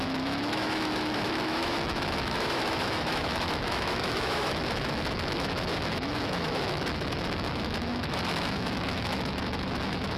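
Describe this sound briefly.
Onboard sound of a dirt modified race car's engine running hard at speed, very loud. Its note climbs as it accelerates and drops back as it lifts, a few times over.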